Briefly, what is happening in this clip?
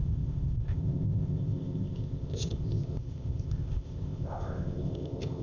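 Steady low road and tyre rumble inside a Tesla Model Y's cabin as the electric car drives slowly through city traffic, with no engine note.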